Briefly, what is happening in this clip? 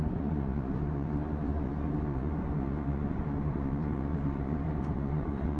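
Steady cabin noise of a jet airliner in flight: a low, even rumble of engines and rushing air, with a faint steady hum.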